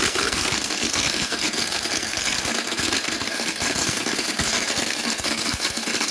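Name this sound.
mixer grinder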